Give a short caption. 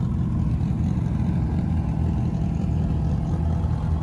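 Turbocharged Acura Integra drag car's engine idling steadily, a loud even low rumble with no revving.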